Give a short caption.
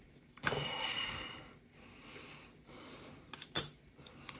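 Small metal folding-knife parts (handle scales, liners, pocket clip) clicking and tapping together as they are handled and fitted during reassembly.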